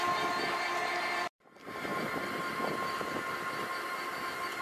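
Class 66 diesel locomotive, with its two-stroke V12, running as it moves along the track, a steady whining engine note. About one and a half seconds in, the sound cuts out abruptly for a moment, then a noisier rail rumble of a train pulling into the platform follows.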